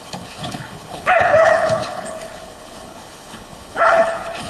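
A dog barking twice, two drawn-out barks about three seconds apart, each starting sharply and fading over most of a second.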